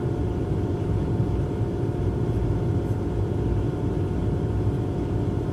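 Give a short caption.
Cab of a Siemens Eurosprinter class 120 electric locomotive at a standstill: a steady electrical hum with several high steady tones, over a low rumble from a container freight train rolling past on the adjacent track.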